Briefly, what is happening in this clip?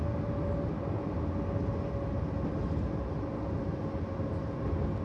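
Car driving, heard from inside the cabin: a steady rumble of road and tyre noise, with a steady whine that drifts slightly lower in pitch.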